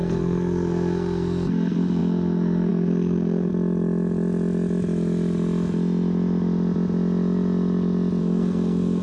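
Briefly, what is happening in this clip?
Dirt bike engine running steadily at idle.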